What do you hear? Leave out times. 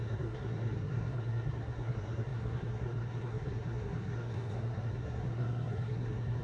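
Semi truck's diesel engine running steadily while driving, heard from inside the cab along with road noise.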